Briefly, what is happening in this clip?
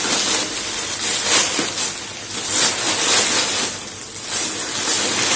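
Clear plastic courier bag crinkling and rustling as it is opened and handled by hand, with irregular sharp crackles.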